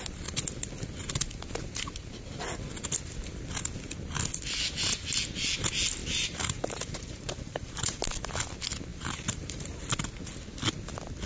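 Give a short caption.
Puukko knife blade shaving thin curls down a dry wooden stick to make a feather stick: a run of short, irregular cutting strokes with sharp clicks and scrapes.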